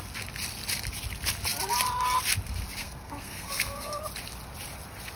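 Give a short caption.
Chickens clucking.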